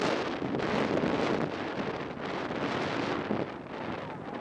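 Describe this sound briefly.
Wind buffeting the microphone of an ATV-mounted camera while the ATV drives through shallow floodwater, water splashing and spraying off the tyres, with the vehicle's running underneath.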